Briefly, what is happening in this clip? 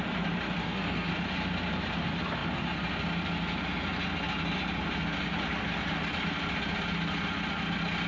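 Heavy diesel engines of earthmoving machines running steadily.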